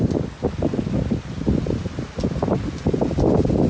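Wind buffeting the microphone aboard a sailboat under sail with its engine off: a low, uneven rumble that rises and falls in gusts.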